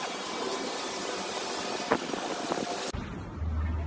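Outdoor background noise: a steady hiss with faint tones and a sharp click about two seconds in. About three seconds in it cuts to a duller recording with a low rumble.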